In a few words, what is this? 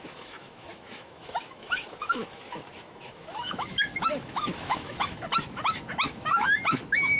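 dog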